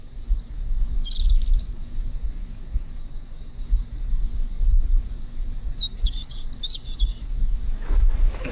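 Small birds chirping: one short chirp about a second in, then a quick run of chirps about five and a half seconds in, over a steady high hiss and an irregular low rumble. A broad rush of noise comes in near the end.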